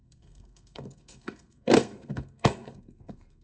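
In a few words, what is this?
plastic bag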